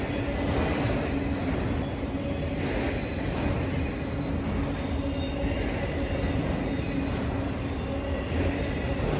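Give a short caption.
A freight train of multilevel autorack cars rolling past close by: a steady, loud rumble and rattle of steel wheels on rail, with a few sharp clicks as the wheels cross rail joints.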